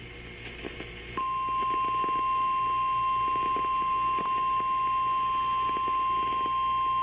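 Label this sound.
weather radio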